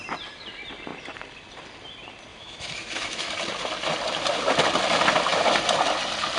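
Mountain bike crossing a shallow, rocky stream, its tyres splashing and spraying water; the rushing splash grows louder from about two and a half seconds in as the rider comes closer.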